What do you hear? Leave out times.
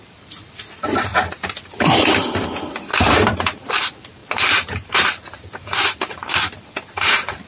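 Plastic clicks, knocks and rubbing as a cordless drill's gearbox and motor assembly is handled and pressed into its plastic housing half, in scattered short bursts.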